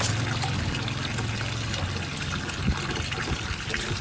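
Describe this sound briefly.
Steady stream of water pouring from a pipe spout into a cement fish tank, splashing onto the water's surface.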